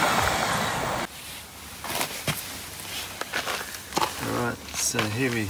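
Polaris Ranger EV electric utility vehicle driving off on a dirt track, its sound fading away until it cuts off abruptly about a second in. After that, a few faint clicks, then a man starting to speak near the end.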